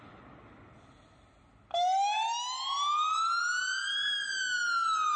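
Fire engine's engine running for about two seconds. Then its siren switches on suddenly and loudly, in a slow wail that climbs steadily in pitch and starts to fall again near the end.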